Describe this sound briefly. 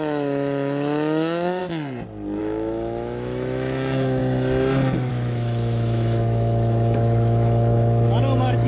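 Portable fire pump's engine running hard at high revs, pumping water.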